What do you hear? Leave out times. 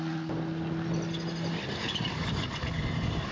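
Skoda Rally2 rally cars, turbocharged 1.6-litre four-cylinder engines, driven hard past on a wet lane, revving up and dropping back through gearshifts, with water spraying off the tyres.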